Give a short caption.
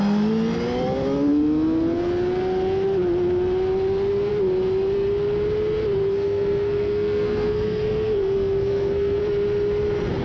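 2016 Kawasaki ZX-10R's inline-four engine at racing speed.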